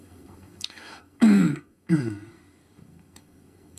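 A man clearing his throat twice in quick succession a little past the middle, harsh and loud, the first burst the louder. A few faint clicks follow near the end.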